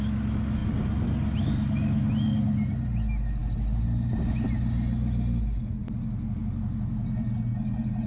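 Truck engine running steadily at low revs, with a deeper rumble for a couple of seconds near the middle and an abrupt change in tone about two-thirds of the way through.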